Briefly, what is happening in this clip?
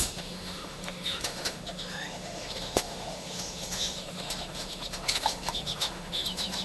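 A flock of chickens clucking quietly and intermittently, over a steady low hum.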